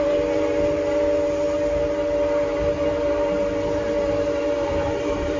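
Steam locomotive whistle, former Canadian National no. 89, sounding one long chord of several tones as the train nears a grade crossing, easing off slightly toward the end. The low rumble of the train rolling along runs underneath.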